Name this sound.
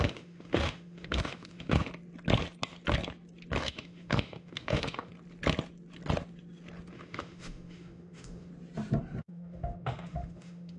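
tongs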